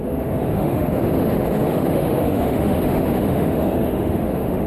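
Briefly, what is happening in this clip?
Wind rushing over the camera microphone.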